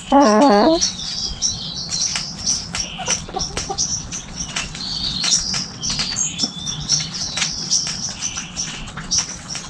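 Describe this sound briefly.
Backyard chickens foraging around the microphone: many quick taps of beaks pecking, over continuous high bird chirping.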